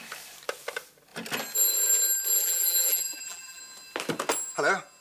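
A telephone bell rings in one burst of under two seconds. Before it come a few knocks and clicks of objects being handled; near the end there are more clicks and a brief voice sound.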